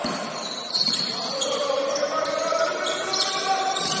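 Basketball bouncing on a wooden sports-hall floor during live play, a couple of sharp knocks among the general court noise, with players' voices calling out.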